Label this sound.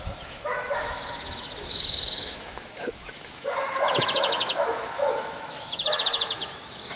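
bird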